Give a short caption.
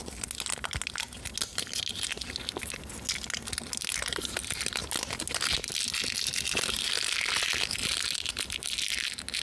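Thin printed plastic film wrapper being peeled and torn off a plastic toy egg.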